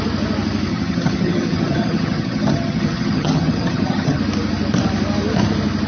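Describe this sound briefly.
Shooting volleyball in play: a few sharp smacks of the ball being struck.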